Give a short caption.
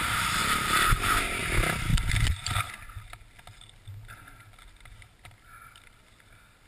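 Motocross bike engine running, heard from an on-board camera with a rush of wind noise.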